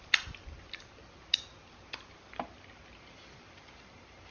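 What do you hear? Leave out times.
A person eating sauced chicken wings close to the microphone: chewing.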